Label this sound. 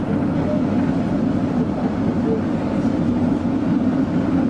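tram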